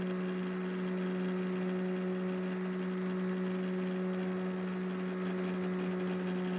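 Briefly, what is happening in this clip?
Motor-driven key-duplicating machine running with a steady hum, its cutter wheel milling a brass KW1 key blank while the original key is traced.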